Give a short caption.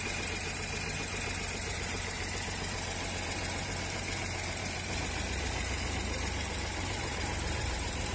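Mercedes-Benz OH 1113 bus's late-1980s six-cylinder diesel engine idling steadily, heard up close at the rear engine bay.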